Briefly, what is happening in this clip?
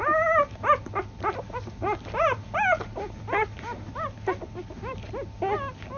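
Newborn Labrador Retriever puppies squeaking and whimpering while they nurse from their mother.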